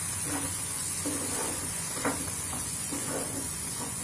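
Spatula stirring and pressing mashed boiled elephant foot yam around a non-stick frying pan, with short soft scraping strokes, about seven of them at an uneven pace.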